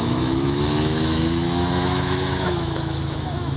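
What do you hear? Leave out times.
Several dirt bike engines running and revving together, their pitch climbing again and again as they accelerate and change gear.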